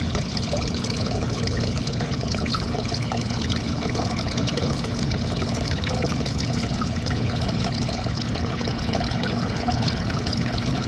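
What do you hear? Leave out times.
A small garden-pond waterfall trickling steadily from rocks into the pond, water splashing onto the surface with many small droplet ticks.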